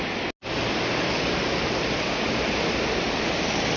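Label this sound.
ambient noise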